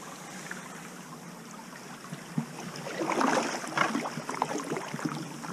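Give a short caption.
Kayak paddle strokes splashing and dripping in river water, coming in spells of several strokes with quieter stretches of gliding in between.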